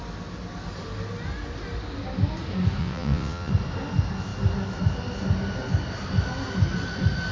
The annual Dutch celebration of Koningsdag (Kings day) with markets, fair and many different events. Recorded with a Zoom H2 with binaural mics.
Den Haag, Netherlands, 27 April